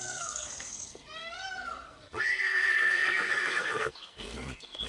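Animal calls: two short cries that rise and fall in pitch, over a faint high buzz, then a loud, drawn-out call of nearly two seconds starting about halfway through, followed by a few shorter, broken sounds.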